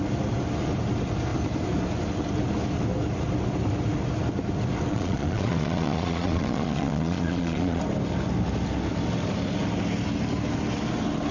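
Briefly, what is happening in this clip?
EMD 567 two-stroke diesel engines of DA class locomotives running steadily under way, heard from the cab with wind and rail noise.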